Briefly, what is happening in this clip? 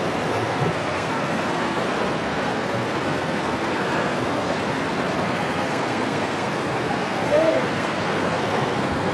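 Shallow river rapids rushing steadily over stones, a constant hiss of running water.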